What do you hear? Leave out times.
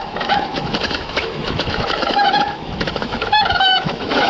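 Mountain bike being ridden along a dirt trail: steady tyre and wind noise with frequent knocks and rattles over bumps.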